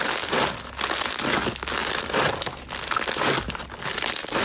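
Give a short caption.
Foam slime packed with foam beads being squeezed and kneaded by hand, giving dense, crunchy crackling.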